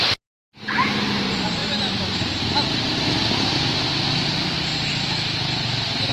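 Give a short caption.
Traffic passing on a wet road.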